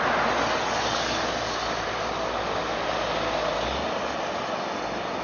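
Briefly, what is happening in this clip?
Road traffic passing close: a loaded Hino 500 truck's diesel engine pulling slowly uphill.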